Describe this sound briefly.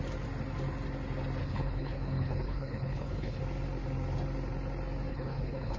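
Diesel engine of a JCB 3DX backhoe loader running steadily under load as its backhoe arm digs and lifts soil.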